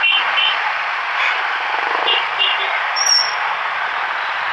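Steady wind and road noise from riding a scooter through slow traffic, with a few short high chirps at the start and again about two seconds in.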